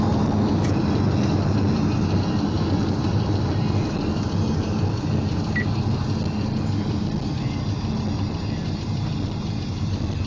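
Cabin sound of a Pontiac Grand Prix GXP's 5.3-litre V8 running at cruise, with tyre and road noise. It slowly gets quieter as the car eases off.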